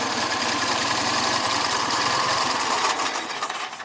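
Sidecar motorcycle engine running steadily, then dying away over the last second as it is shut off.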